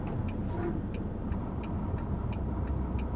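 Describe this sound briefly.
A truck running, heard from inside the cab.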